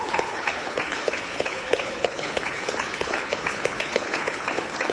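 Audience applauding: a dense mass of hand claps, with single claps close by standing out above it.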